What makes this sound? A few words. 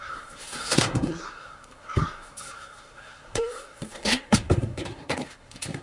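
crow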